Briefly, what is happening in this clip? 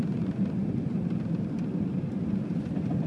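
Airbus A320 cabin noise at takeoff thrust: a steady low rumble of the jet engines and rushing air, heard from a window seat over the wing during lift-off and initial climb.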